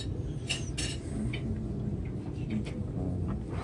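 Restaurant dining-room sound: a few sharp clinks of cutlery and dishes in the first second and a half, over a steady low room hum with faint voices in the background.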